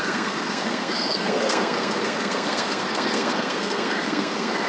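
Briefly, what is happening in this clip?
Rock pigeons cooing repeatedly as they feed.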